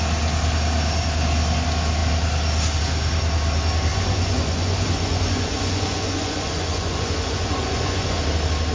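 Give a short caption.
Twin EMD WDG-4 diesel-electric locomotives, with two-stroke V16 engines, hauling a freight train past at close range.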